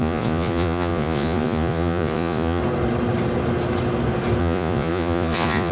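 A steady low mechanical hum, with a faint high tick about once a second and two sharp clicks near the end.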